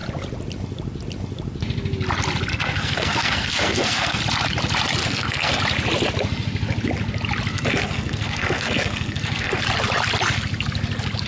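Water splashing as a person wades and lunges through shallow, weedy water, chasing fish by hand. The splashes are quieter at first and come thick and irregular from about one and a half seconds in, over a steady low hum.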